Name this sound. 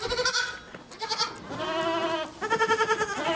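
goat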